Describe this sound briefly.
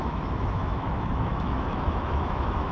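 Road traffic on a highway.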